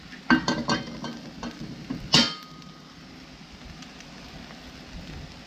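Eggs and hen-of-the-woods mushrooms sizzling steadily in a frying pan, with brief clatter in the first second and one sharp clink of a utensil or plate against the pan about two and a half seconds in.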